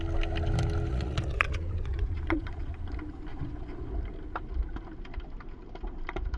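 Underwater ambience: an irregular crackle of sharp clicks and ticks, several a second, over a low rumble.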